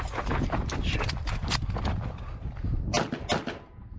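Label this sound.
pistol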